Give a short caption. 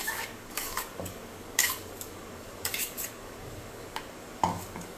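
A metal spoon scraping thick ground chutney out of a stainless-steel mixer jar, with irregular short scrapes and light clinks of spoon against steel.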